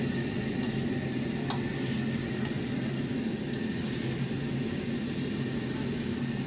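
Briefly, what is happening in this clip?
A commercial wok range's gas burner running loudly and steadily under a wok of stir-frying beef, with the food sizzling.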